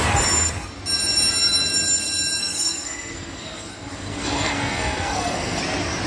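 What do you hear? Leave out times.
Amusement-arcade din with a kiddie ride running and heavy low pulsing.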